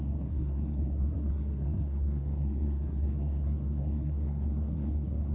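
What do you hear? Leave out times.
Steady low rumble of a car driving at highway speed, heard from inside the cabin: tyre, road and engine noise.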